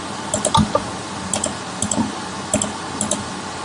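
Computer mouse buttons clicking, mostly in quick pairs, about six times across a few seconds.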